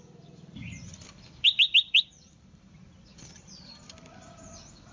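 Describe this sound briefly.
Female red-whiskered bulbul calling.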